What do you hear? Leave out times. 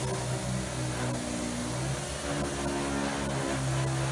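Pneumatic dual-action (DA) air sander running on the steel sheet metal of a tractor hood, sanding off old paint: a steady loud hiss and whir whose pitch steps up and down as the sander is pressed and moved.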